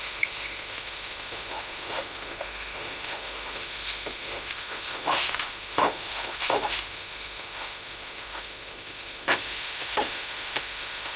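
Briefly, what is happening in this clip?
Buckwheat crepe batter hits a hot frying pan and sizzles.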